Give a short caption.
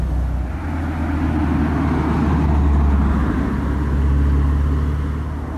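Classic cars driving past. The loudest is a first-generation Ford Mustang going by close.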